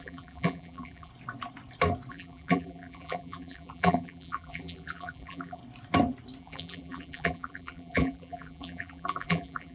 This audio is of a large mixer being used in a bakery. This is the sound of butter and oil being mixed together.
Georgia, United States of America